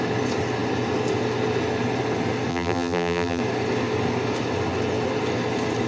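Steady appliance hum with a constant mid-pitched tone, under the faint stirring of yeast liquid into flour with a spatula in a bowl and a few light clicks.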